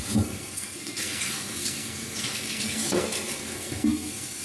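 Pot of thick tamarind gravy (vatha kuzhambu) with lentil dumplings simmering, thick bubbles bursting at the surface with irregular low blurps, a few of them louder.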